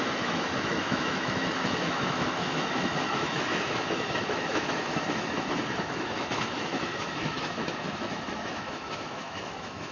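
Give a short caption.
Amtrak passenger cars rolling past on the rails, with a thin high-pitched wheel squeal over the steady rumble.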